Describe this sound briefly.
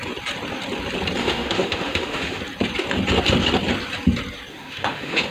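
Wire whisk beating cake batter in a glass bowl: a faint, continuous rapid scraping and sloshing, with a few light clicks of the wires against the glass.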